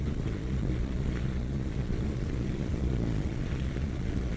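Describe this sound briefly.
Honda NC700X motorcycle's parallel-twin engine running at a steady cruise under a heavy, constant rush of wind over the microphone.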